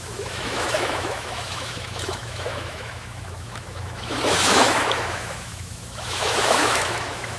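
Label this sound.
sea waves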